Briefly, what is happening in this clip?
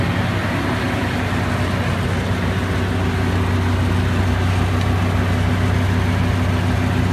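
A military 2½-ton truck's carbureted, governed engine runs steadily at idle.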